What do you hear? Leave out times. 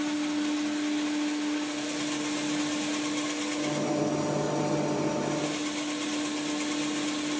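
Bandsaw cutting diagonally through a block of spruce.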